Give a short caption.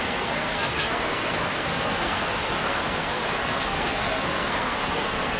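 Steady, even rushing of a river flowing through oak woodland.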